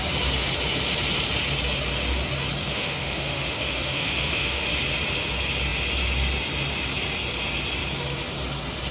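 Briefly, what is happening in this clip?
Extrusion laminating line running, with a steady low mechanical hum and drone from the machine.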